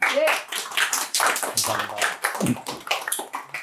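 A small audience applauding, the individual claps distinct and uneven, with a few voices among them.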